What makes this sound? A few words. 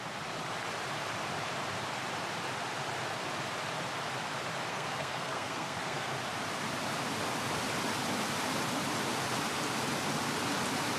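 stream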